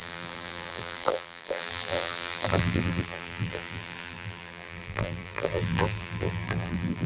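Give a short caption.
Onion-tomato masala sizzling in a metal pot, with a metal slotted ladle scraping and knocking against the pot as it is stirred.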